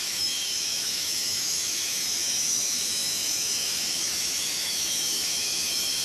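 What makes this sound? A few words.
angle grinder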